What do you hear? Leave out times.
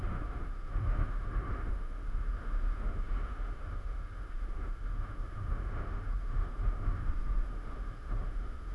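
Wind buffeting the microphone of a GoPro on a moving bicycle: a steady low rumble that swells and eases in gusts.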